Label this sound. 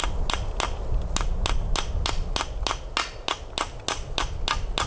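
hammer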